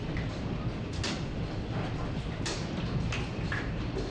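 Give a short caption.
Hailstorm heard from indoors: a steady roar of falling hail and rain with irregular sharp knocks of individual hailstones striking nearby hard surfaces.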